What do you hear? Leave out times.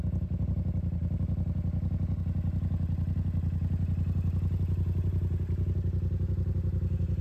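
Yamaha R7's parallel-twin engine idling steadily through a Yoshimura AT2 full titanium exhaust on its first start of the day, slowly getting a little louder.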